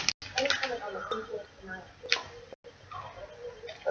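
Plastic sweet wrapper crinkling as chewy sweets are unwrapped and handled, in scattered crackles with a brief rustle about two seconds in, over faint mumbling.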